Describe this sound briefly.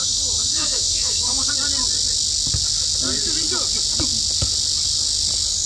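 A steady, high-pitched drone of insects, with distant shouts from players and a few sharp knocks.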